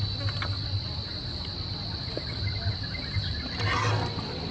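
Insects droning, one steady high-pitched tone. There are a couple of sharp clicks right at the start and a short rustle about four seconds in.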